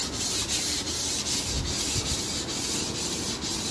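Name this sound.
knife sharpening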